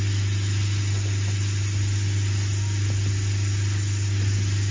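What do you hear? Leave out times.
A cobbler's shoe finishing machine running with a steady hum while a leather heel block is ground against its rough sanding band, cutting it at an angle to match the shoe's pitch.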